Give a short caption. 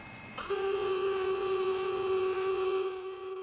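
An electric site horn (hooter) mounted on a cabin wall sounds one long steady blast at a single pitch.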